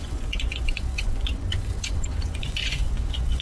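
Computer keyboard keys tapping in quick, irregular clicks as a word is deleted and retyped, over a low steady hum.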